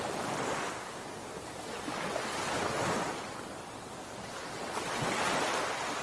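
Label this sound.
ocean waves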